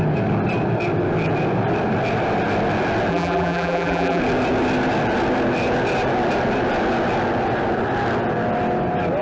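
A pack of dirt-track stock cars racing together, many engines running hard at once in a loud, steady wall of noise heard from the grandstand.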